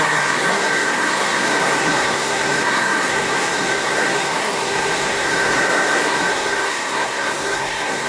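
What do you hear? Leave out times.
Polymake 400 W electric air blower switched on at its lowest speed setting.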